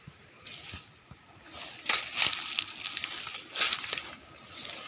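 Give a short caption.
Irregular close rustling and scraping with a few sharp clicks, from vanilla vine leaves brushing against a hand-held phone and from handling of the phone as it is pushed through the vines.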